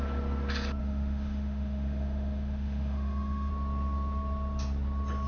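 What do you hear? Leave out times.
A sheet of paper rubbed and smoothed flat on a table by hand.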